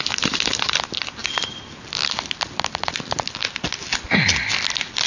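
Plastic packaging around a phone battery crinkling and tearing as it is pulled open by hand: irregular sharp crackles, denser and louder from about one and a half seconds in.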